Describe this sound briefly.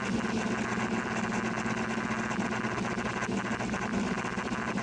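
Scooter engine running at a steady pitch while riding, with a constant hiss over it.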